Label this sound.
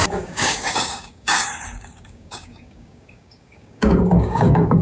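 saucepan stirring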